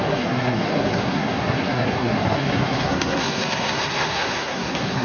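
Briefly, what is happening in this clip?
Sugarcane harvester's engine and cutting machinery running steadily and loud.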